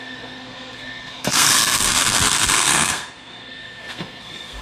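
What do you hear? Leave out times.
Wire-feed welder laying four welds on the steel truck frame: four stretches of steady, even arc crackle.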